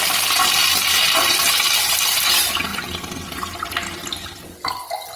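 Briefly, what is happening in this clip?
Urinal flush valve (chrome flushometer) flushing.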